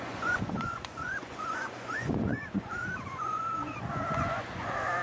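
Three-week-old springer spaniel puppies whimpering: a run of short, high squeaks, about two or three a second, then a couple of longer, wavering whines near the end.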